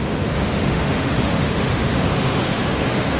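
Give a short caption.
Heavy storm surf breaking against a stone pier wall: a dense, steady rush of water and spray, swelling a few times as bigger waves hit. Strong wind buffets the microphone.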